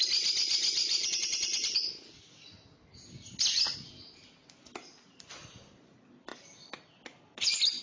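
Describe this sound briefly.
Fischer's lovebird calling with sharp, high, repeated chirps.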